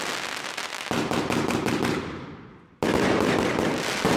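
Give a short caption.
Firework battery firing volleys of aerial shots that burst overhead with bangs and crackle. A few separate bursts come first.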